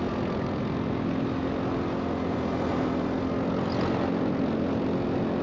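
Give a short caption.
Rental go-kart's motor running under racing throttle, its pitch rising and falling as the kart speeds up and slows.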